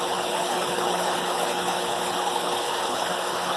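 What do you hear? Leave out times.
Suzuki Khyber car engine idling steadily, freshly rebuilt after a complete overhaul.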